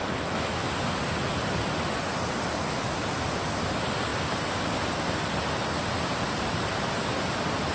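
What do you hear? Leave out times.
Large waterfall pouring down a tall stepped rock face, a steady, even rush of falling water that does not change.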